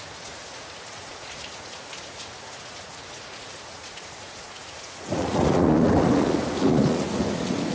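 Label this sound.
thunderstorm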